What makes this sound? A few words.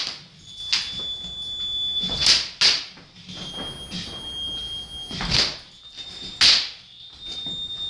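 belt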